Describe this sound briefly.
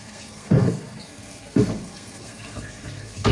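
Kitchen tap running steadily into a sink as something is washed clean.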